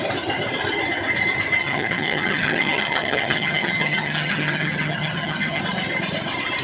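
Air compressor running steadily while air is fed through a hose into a motorcycle's rear tyre.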